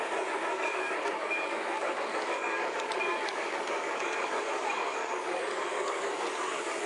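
Garden-scale LGB model train running along its track, heard from on board a flatcar: a steady rolling rumble of wheels on rail with scattered short clicks.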